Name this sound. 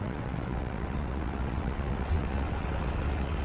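traffic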